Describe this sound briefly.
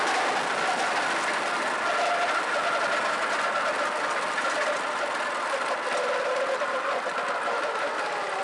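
Honda Pro-kart's single-cylinder four-stroke engine heard on board, running steadily with its pitch dipping and rising through the corners.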